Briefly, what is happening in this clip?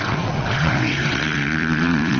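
Off-road motocross bikes racing, their engines revving up and down as riders accelerate and back off.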